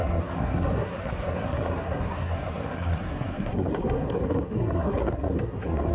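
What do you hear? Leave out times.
Shantui DH17C2 crawler bulldozer's diesel engine running steadily under load while it pushes soil, with the rattle of its steel tracks.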